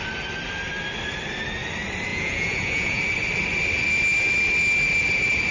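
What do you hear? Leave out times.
B-52 bomber's turbofan jet engines spooling up on the ramp.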